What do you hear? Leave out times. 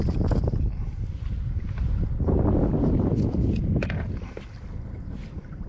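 Strong wind buffeting the microphone in gusts, with water sloshing around a kayak.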